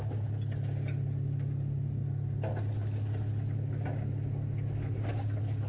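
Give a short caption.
Crab boat's engine running with a steady low drone, under scattered sharp clacks of Tanner crabs being tossed and knocked about on a metal sorting table.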